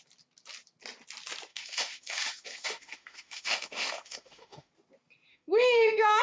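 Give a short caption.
Plastic wrap and packaging being torn and crinkled off a box of hockey cards: a run of irregular crackles and rustles with a few sharper snaps.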